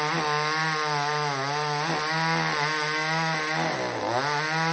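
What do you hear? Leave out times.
Two-stroke chainsaw cutting through a coconut palm trunk.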